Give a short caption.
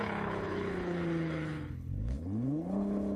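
Nissan R35 GT-R's twin-turbo V6 exhaust under hard acceleration in several cut-together runs, the note climbing in pitch and dropping sharply at each upshift.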